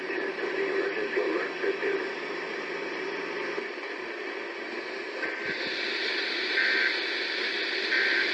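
NOAA weather radio receiver's speaker carrying a hissy broadcast with a faint voice early on. Then come three short data-tone bursts about a second and a half apart, the SAME end-of-message code that closes a Required Monthly Test, while the static hiss grows brighter.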